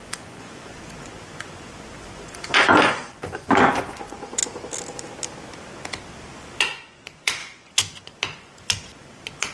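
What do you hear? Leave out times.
Thin metal strip being handled, folded and bent around a small hand bending tool on a workbench: irregular metallic clicks and clinks.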